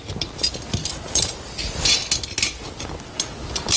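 Small metal hardware clinking and tapping irregularly: bolts, washers, lock washers and nuts being handled and fitted by hand to the metal frame of a clay-target trap.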